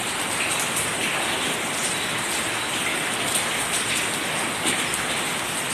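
Steady, faint, even hiss of background noise with no distinct events.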